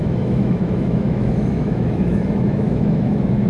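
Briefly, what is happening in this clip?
Steady low droning hum, with a few faint light clicks of trading cards being handled and flipped.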